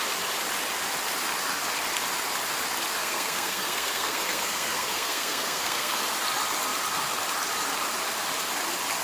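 Warm hot-spring water pouring over rocks and running through a shallow stream, a steady rushing splash.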